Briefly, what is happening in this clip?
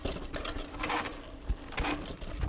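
Off-road vehicle engine running at a steady low speed.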